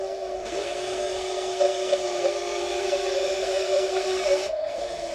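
Electric motors of a radio-controlled toy wheel loader whining as it raises its bucket. The whine rises in pitch as it starts, twice near the start and again after a brief break near the end, over a steady higher hum.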